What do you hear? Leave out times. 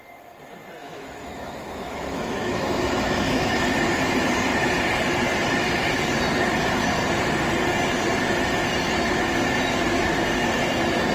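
Virgin Trains East Coast InterCity 225, a Class 91 electric locomotive with Mark 4 coaches, passing through the station at speed.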